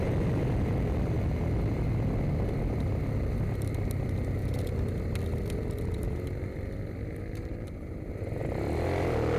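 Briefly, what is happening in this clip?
Sport motorcycle engine running hard at track speed, heard from a camera on the bike with heavy wind rush over the microphone.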